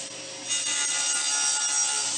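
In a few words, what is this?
table saw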